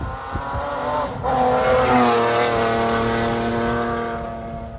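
A rally car at speed on a gravel stage, coming up and passing close by: the engine note climbs, breaks off briefly about one and a half seconds in, is loudest with a rush of tyre and gravel noise as the car goes past about two seconds in, then drops in pitch and fades as it goes away.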